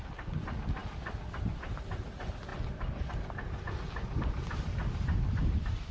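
Engine of a truck-mounted rice threshing machine running steadily, with a rapid, even ticking of about five ticks a second over a low rumble.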